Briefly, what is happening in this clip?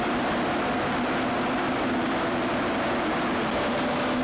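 Textile spinning-mill machinery running: a loud, steady drone of several constant hums over a dense hiss.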